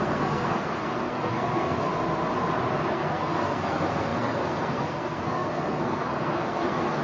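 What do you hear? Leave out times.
Steady outdoor ambient noise, a continuous even rumble and hiss with no clear single source.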